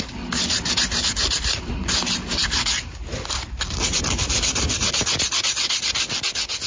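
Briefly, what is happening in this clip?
Walrus ivory being hand-sanded with folded sandpaper: runs of quick back-and-forth scratchy strokes, broken by short pauses.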